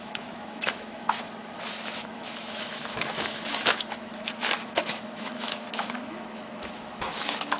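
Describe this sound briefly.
Kittens clawing, pouncing and scrambling on the fabric cover of a circular cat toy: an irregular run of crackling rustles and sharp ticks, over a steady low hum.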